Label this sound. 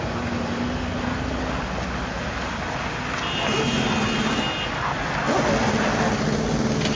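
car horn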